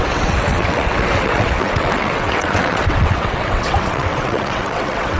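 Wind rumbling on the microphone in irregular gusts over a steady wash of moving water.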